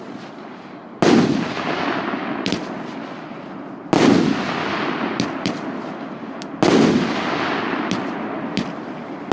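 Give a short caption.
A 100-shot, 1.5-inch consumer firework cake firing.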